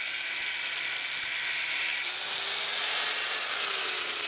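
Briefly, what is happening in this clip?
Angle grinder with a cutoff wheel cutting through a thin metal tube: a loud, steady grinding hiss over the motor's hum. The hum dips and recovers as the wheel bites.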